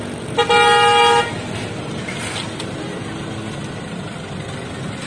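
A single-tone road-vehicle horn: two quick short toots, then a steady blast of nearly a second, over steady street traffic noise.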